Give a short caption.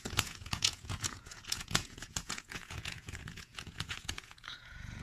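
A glossy paper advertising flyer crinkling and rustling under fingers as mashed strawberry pulp is pressed and dabbed onto it.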